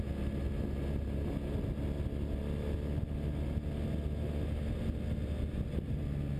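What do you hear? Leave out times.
Triumph parallel-twin motorcycle engine heard from a camera on the bike.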